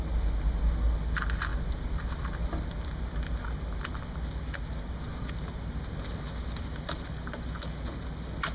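Syrian hamster nibbling a snack: faint, scattered small crunches and clicks over a low steady rumble. Several sharper clicks come in the last few seconds, the loudest near the end.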